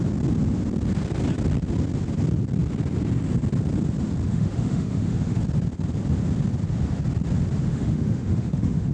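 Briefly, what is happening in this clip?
Car engine accelerating.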